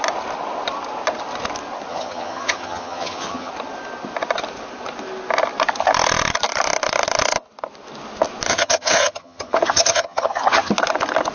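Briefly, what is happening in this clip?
Workbench handling noises during a knife-handle glue-up.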